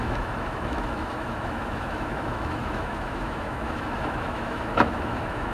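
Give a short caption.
Steady driving noise heard from inside a car cruising on a country road: tyre and engine noise at an even level.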